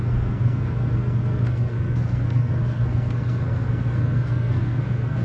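A steady low hum with faint steady higher tones above it, unchanging throughout, and a few faint clicks.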